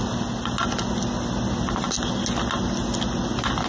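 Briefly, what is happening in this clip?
Small flush cutters snipping off the excess leads of newly soldered components on a circuit board: a string of sharp, separate clicks at irregular intervals, one cut at a time.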